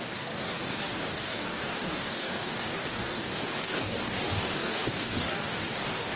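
Close waterfall: creek water pouring over a low rock ledge into a churning pool, a steady full rush of white water.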